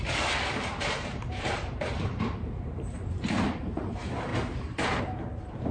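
A few sharp knocks and thuds over a low room hum, the two loudest about three and a half and four and a half seconds in.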